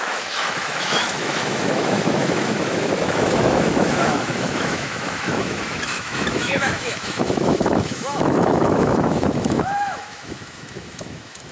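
Wind blowing across the microphone, a gusty rushing that swells about seven and a half seconds in and drops away about nine and a half seconds in. A faint distant voice follows just after it drops.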